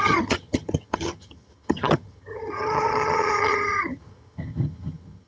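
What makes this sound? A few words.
cat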